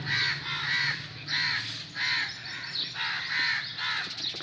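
Crow cawing repeatedly: a steady run of short, harsh calls, about one every two-thirds of a second.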